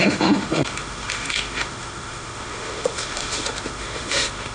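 Biting into and eating a burger: a few scattered crisp crunches and crackles, the loudest a short crunchy rustle about four seconds in.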